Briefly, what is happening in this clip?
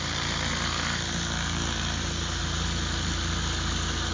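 A pressure washer's engine running steadily under the hiss of high-pressure water jets spinning beneath a Whisper Wash Classic 20-inch surface cleaner on concrete.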